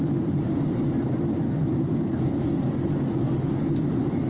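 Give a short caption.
Steady jet airliner cabin noise heard from a window seat: a constant low rumble of engines and rushing air during the descent to land.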